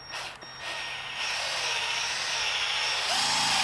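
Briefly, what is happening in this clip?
Small handheld electric polisher with a foam pad running on a car's painted fender, polishing out color-sanding scratches.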